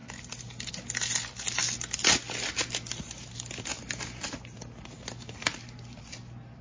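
Shiny card-pack wrapper of a 2020 Absolute football pack crinkling and tearing as it is ripped open by hand: a dense run of crackles, loudest in the first half, then a few scattered crinkles until near the end.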